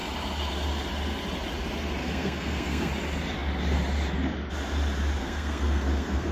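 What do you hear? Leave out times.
A train moving along the track past the microphone.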